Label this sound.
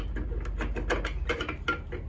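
anchor chain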